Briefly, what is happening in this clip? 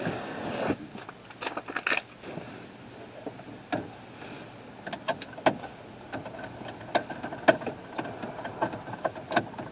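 Irregular small clicks, taps and light scraping of hands working a mounting screw and the aftermarket radio kit in the plastic dash radio opening.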